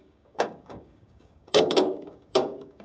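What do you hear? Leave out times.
Plastic tail light housing being seated on a pickup's bed by hand: light clicks and handling noise.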